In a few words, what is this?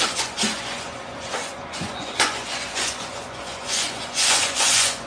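paper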